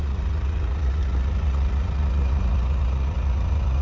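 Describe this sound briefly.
Steady low mechanical rumble, like an engine idling, with a few scattered short knocks and clicks.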